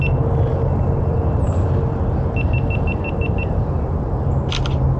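A short high beep, then a rapid run of about seven short beeps at the same pitch, over a steady low hum; a brief rustle near the end.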